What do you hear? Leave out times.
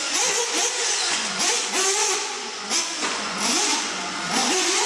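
Sworkz S35-4 Evo nitro RC buggy's small two-stroke nitro engine revving up and falling off over and over as it is driven round the track.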